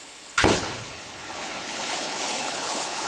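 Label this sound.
underwater explosion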